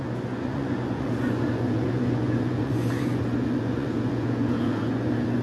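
Steady low mechanical hum from machinery running nearby, with an even pitch that holds throughout.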